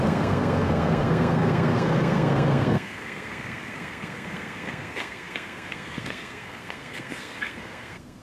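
A train pulling away, its running noise carrying a steady low hum, which cuts off abruptly about two and a half seconds in. A much quieter background follows with a few light footsteps.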